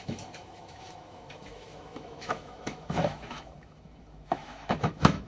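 Several sharp clicks and knocks, the loudest cluster near the end, over a faint steady hum that dies away about halfway through.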